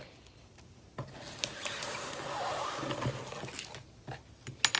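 Thick glittery slime full of foam beads being pulled and stretched up out of a plastic tub by hand: a soft squishing rustle, then a few sharp clicks and pops near the end.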